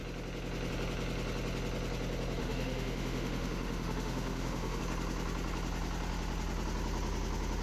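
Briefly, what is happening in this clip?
Eicher two-cylinder diesel engine running steadily on test after a fresh oil and filter service, with an even, rapid beat from its firing strokes.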